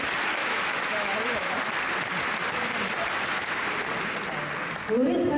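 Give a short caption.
A concert-hall audience applauding.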